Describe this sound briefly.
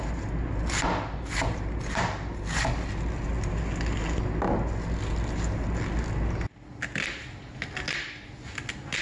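Chef's knife chopping karmi saag (water spinach) stems on a plastic cutting board: about ten single, unhurried strokes, each a sharp knock.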